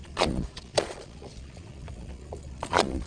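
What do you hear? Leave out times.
Chopping strikes on a wooden board: scattered single chops.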